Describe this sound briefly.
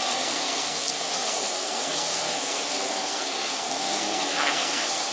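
Steady outdoor background hiss: a dense, even noise with no distinct sound standing out.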